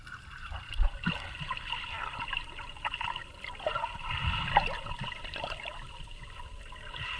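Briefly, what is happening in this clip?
Underwater ambience picked up by a submerged camera: muffled water movement and low rumbles with scattered sharp clicks.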